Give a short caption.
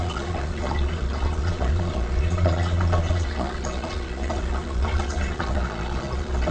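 Steady background of trickling, dripping water over a low hum.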